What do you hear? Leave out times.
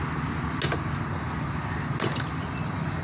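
Axe chopping into a log that is partly split.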